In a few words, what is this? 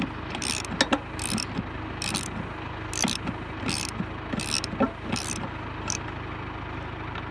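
engine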